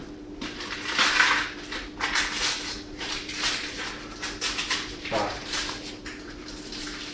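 Newspaper crinkling and rustling in soft, irregular bursts as newspaper-wrapped items are handled and unwrapped, over a faint steady hum.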